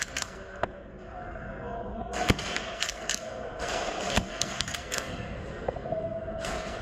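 Airsoft guns firing: a scattered series of sharp cracks and clicks, a few near the start and more from about two and a half seconds in.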